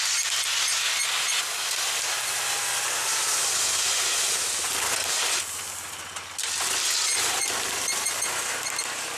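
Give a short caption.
Yamaha Rhino 660 UTV's single-cylinder engine running as the machine plows snow back and forth.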